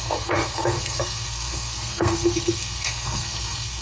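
A few light knocks and clinks of a Danish dough whisk against a glass mixing bowl of flour, the loudest about two seconds in with a brief ring, then a sharper single click near the end.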